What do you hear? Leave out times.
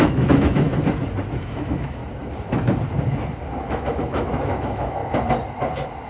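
A passenger train running, heard from inside the car: steady low running noise with the wheels knocking over rail joints.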